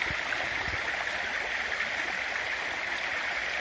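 Steady, even rushing hiss of outdoor background noise, with no distinct events.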